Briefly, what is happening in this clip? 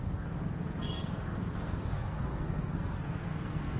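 Steady urban road traffic, vehicles running past on the street.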